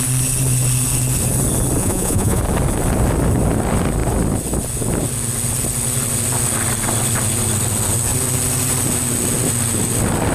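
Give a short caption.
Multirotor drone's electric motors and 15x5.5 propellers running in flight, recorded on board: a steady whirring hum with a high whine above it, shifting slightly in pitch as the motors adjust.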